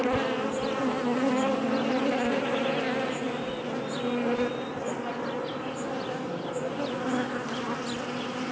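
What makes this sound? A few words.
honeybees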